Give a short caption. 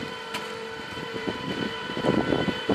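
A vehicle horn honking: one long held blast with brief breaks.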